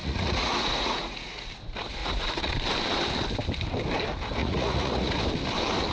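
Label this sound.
skis on snow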